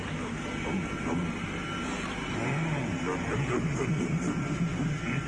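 Indistinct voices from an old TV episode's soundtrack over a steady rumbling background.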